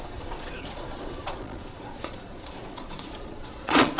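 Low room tone with faint rustles and small knocks as a patient is held in position on a chiropractic treatment table, then a sudden loud burst of sound right at the end.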